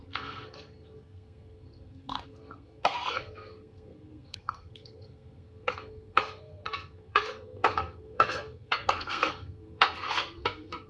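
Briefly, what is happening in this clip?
A person eating close up: irregular chewing and mouth sounds, with light clicks of a metal spoon against a plate.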